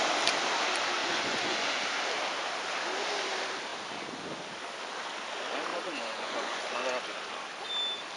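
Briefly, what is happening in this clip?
Small waves washing onto a beach.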